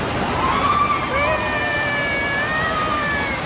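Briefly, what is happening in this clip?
Steady rush of splashing water in an indoor water park.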